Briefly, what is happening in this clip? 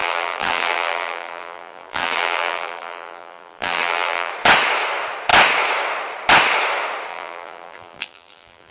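Handgun fired during a practical pistol course of fire.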